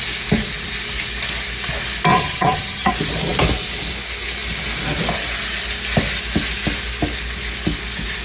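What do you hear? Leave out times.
Ground meat with diced onion and green pepper sizzling in a frying pan with a steady hiss, stirred with a wooden spoon that scrapes and knocks against the pan now and then.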